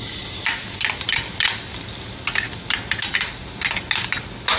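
A metal spoon tapping and scraping minced garlic out of a small ceramic ramekin into a stainless steel wok: a run of irregular sharp clinks, more than a dozen, closest together in the middle.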